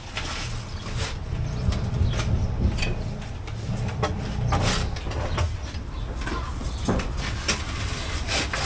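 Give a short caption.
Bricklaying work at a concrete-block wall: irregular taps, knocks and scrapes of hand tools and a spirit level against the blocks, some sharp and loud.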